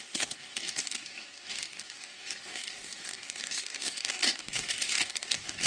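Clear plastic packaging bag crinkling and rustling in gloved hands as a new brake-pad spring is pulled out of it, with a few louder crinkles near the end.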